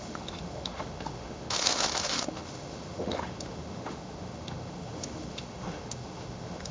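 Mouth sounds of wine tasting: a short slurping hiss as air is drawn through a sip of red wine about one and a half seconds in, another near the end, and small wet clicks as the wine is worked around the mouth.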